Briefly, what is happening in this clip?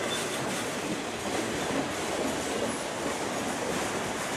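Autorack cars of a freight train rolling past close by: a steady noise of steel wheels on rail.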